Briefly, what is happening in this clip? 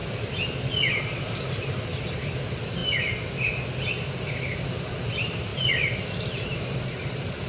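Songbirds calling.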